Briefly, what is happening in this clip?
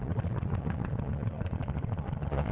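Lanz Bulldog tractors' single-cylinder hot-bulb two-stroke engines running steadily as they pull a trailer through mud.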